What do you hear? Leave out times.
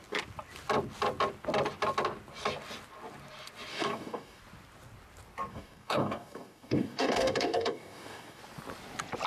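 Irregular knocks, taps and clatter of hands and gear working inside a canoe.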